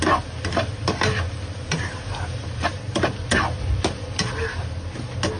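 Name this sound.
spatula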